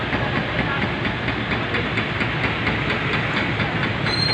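Heavy vehicle engine idling close by, a steady run with a rapid mechanical clatter.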